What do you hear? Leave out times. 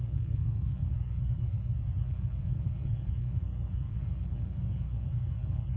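Steady low rumble picked up by an outdoor wildlife camera's microphone.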